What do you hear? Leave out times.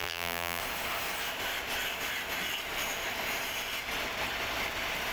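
Motor-driven wood lathe running steadily while a hand-held chisel cuts into a spinning wooden rolling-pin blank.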